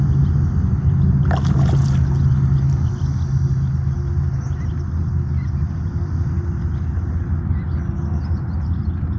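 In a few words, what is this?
engine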